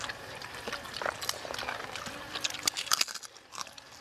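People eating close to the microphone: wet chewing and lip-smacking clicks, thickest in the middle, with a short hummed "mm" about halfway through.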